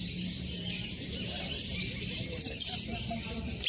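Greater green leafbird (cucak ijo) singing: a busy, continuous high chattering warble, with a loud sharp call near the end.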